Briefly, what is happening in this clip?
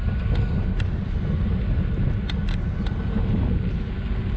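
Wind buffeting the microphone over the steady rumble of a scooter rolling on asphalt, with a faint high whine that comes and goes.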